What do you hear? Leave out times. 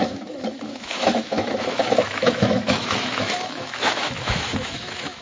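Footsteps crunching and scraping on loose stones and gravel, with irregular clicks of small rocks shifting underfoot.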